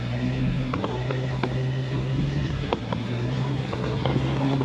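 Jeep Grand Cherokee WJ's engine running at a low, steady speed while crawling a rocky trail, with scattered sharp clicks and knocks of rocks under the tyres.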